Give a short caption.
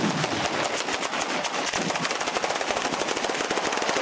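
An Italian batteria, a long chain of firecrackers laid along the ground, going off in a dense, unbroken rapid-fire rattle of bangs.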